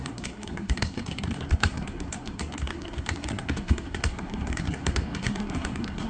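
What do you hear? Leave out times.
Continuous fast typing on the NYK Nemesis Saber MKN-02 mechanical keyboard fitted with Outemu red switches, which are linear: a rapid, uneven stream of key presses and keycap clacks with no click mechanism.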